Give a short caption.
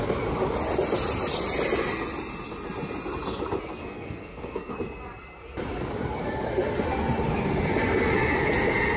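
Train running on rails, rumbling and swelling in loudness with bursts of high wheel squeal.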